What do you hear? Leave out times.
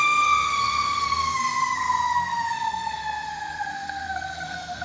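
Fire engine siren.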